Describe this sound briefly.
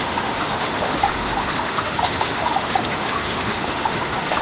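Small garden fountain's water trickling and splashing steadily onto pebbles, with many little drips and splashes.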